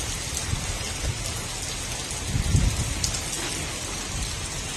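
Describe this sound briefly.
Steady rain falling, a constant hiss with many fine drop ticks, as water drips off a roof edge.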